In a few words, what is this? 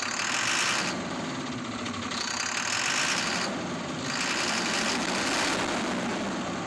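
truck diesel engine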